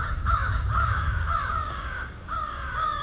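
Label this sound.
animal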